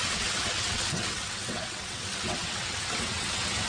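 Thinly sliced wild boar stir-frying with a steady sizzle in a sauté pan as it is turned with a spatula and chopsticks, with a few light utensil knocks about a second in.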